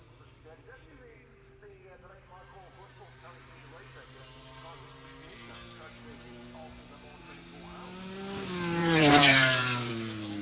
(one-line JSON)
{"title": "Silverstone Circuit, Towcester, UK - british motorcycle grand prix 2019 ... moto grand prix ... fp3 ...", "date": "2019-08-24 09:55:00", "description": "british motorcycle grand prix 2019 ... moto grand prix ... free practice three ... maggotts ... lavaliers clipped to bag ...", "latitude": "52.07", "longitude": "-1.01", "altitude": "156", "timezone": "Europe/London"}